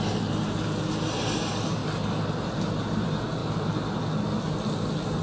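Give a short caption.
Small circulation pump running with a steady low hum, pushing water through tubing into a tank.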